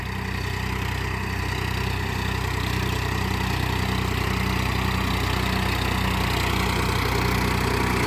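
Swaraj 963 FE tractor's three-cylinder diesel engine running steadily while it pulls a land leveller across soil, growing gradually louder as the tractor comes closer.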